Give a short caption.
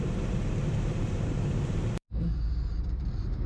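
GMC 3500's 6.2-litre diesel V8 running under way, heard from inside the cab as a steady low drone over road noise.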